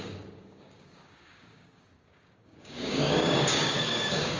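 Cordless screwdriver driving screws up through gypsum board into a metal ceiling channel: the motor whine winds down in the first second, then about three seconds in the driver spins up again for a screw, with a sharp click partway through.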